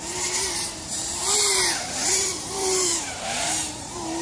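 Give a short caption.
FPV racing quadcopter's brushless motors whining, the pitch swinging up and down quickly as the throttle is worked through the course, flown on a 60% throttle limit.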